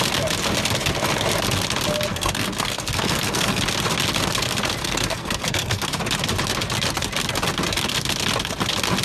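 Small, pea-sized hail mixed with rain pelting a car's roof and windshield, heard from inside the car as a loud, dense, steady clatter of countless small impacts.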